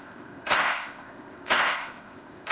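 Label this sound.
jolting table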